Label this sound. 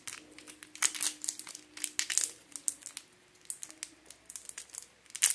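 plastic wrapper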